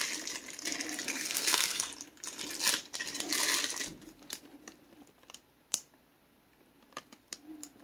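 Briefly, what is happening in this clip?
Clear plastic shrink wrap crinkling and tearing as it is handled and pulled off a bundle of transmission fluid bottles. The rustling comes in irregular spells.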